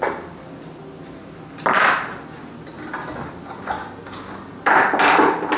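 Metallic clanks of aluminium extrusions and linear rails being handled and knocked on the bench. One sharp ringing clank about one and a half seconds in, then a run of several knocks about four and a half seconds in.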